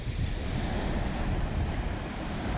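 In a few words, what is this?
surf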